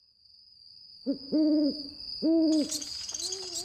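Owl hooting: a short hoot, then two longer level hoots about a second apart, followed near the end by a softer wavering call. Under it runs a steady high-pitched insect trill.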